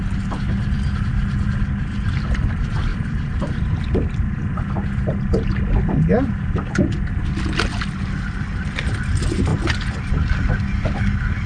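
Water lapping against the hull of a small fishing boat, over a steady low rumble, with faint low voices near the middle.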